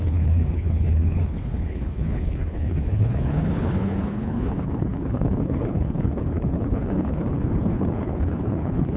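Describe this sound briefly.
E-flite Valiant 1.3m's electric motor and propeller running at low throttle, heard from on board the model plane, with rumble and hiss as it rolls along the runway.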